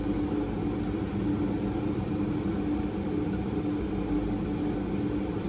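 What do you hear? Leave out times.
Steady mechanical hum at a fixed pitch, like a small fan or motor running, with a few faint soft brushing sounds from a tint brush spreading hair dye.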